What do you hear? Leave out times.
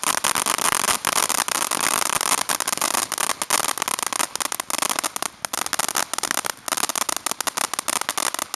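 Ground fountain fireworks spraying sparks.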